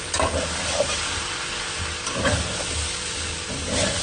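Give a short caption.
Metal spatula scraping and clinking against a metal kadai as vegetables are stir-fried, over a steady sizzle.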